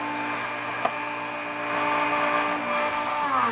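Dremel rotary tool with a barrel sanding drum spinning at steady speed with a high whine, then switched off near the end, its pitch falling as it spins down. A light tap about a second in, and a small knock just before it stops.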